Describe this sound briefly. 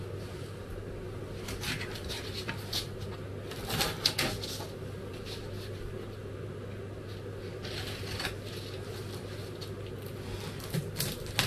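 Utility knife scraping and cutting through small pieces of material on a wooden workbench, with scattered light clicks and taps as the pieces are handled, over a steady low hum.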